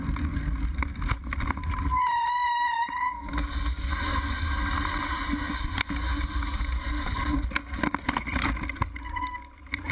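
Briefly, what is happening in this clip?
Mountain bike riding fast on dirt singletrack: steady wind rumble on the microphone with frequent clicks and knocks as the bike jolts over bumps.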